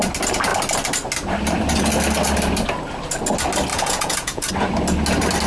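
Homemade float-driven gravity engine running fast: its crankshaft ratchet clicks rapidly and steadily as the shaft turns. Under it, a low hum from the electric trolling motors that drive the pumps comes and goes about every three seconds as they switch on and off in turn.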